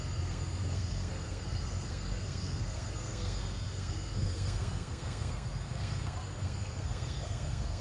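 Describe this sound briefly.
Forest insects droning steadily on a high note.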